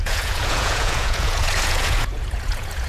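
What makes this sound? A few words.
wave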